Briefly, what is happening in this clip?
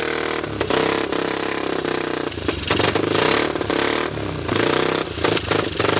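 Honda 250X ATV engine running just after a cold start, on a makeshift carburettor and a portable GY6 CDI. The throttle is blipped over and over, so the engine note keeps rising and dipping, with short stumbles between the revs.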